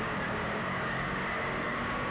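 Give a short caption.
Dirt-track crate Sportsman race car's V8 running hard under racing load, heard from the cockpit, loud and distorting.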